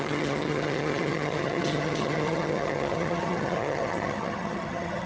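A train running past and moving away, its rumble fading steadily, with a few sharp clicks about one and a half seconds in.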